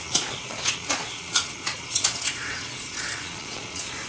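Eating by hand: fingers mixing rice and curry on metal plates, with chewing and mouth sounds, heard as irregular small clicks and smacks.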